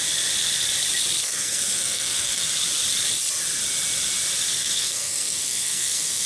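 Compressed air blowing steadily onto a steel bushing as it is turned on a metal lathe with a carbide tool, a continuous hiss that cools the work and clears the chips. A faint steady whine from the cut sits under the hiss.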